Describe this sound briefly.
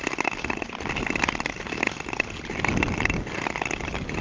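Ice skates scraping and gliding over clear lake ice in repeated strides, over a steady low rumble of wind on the microphone.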